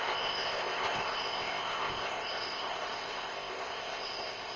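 Small handheld butane torch hissing steadily as its flame heats an electric radiator fan's thermostatic temperature probe, to bring it up to the switch-on temperature of about 180 degrees.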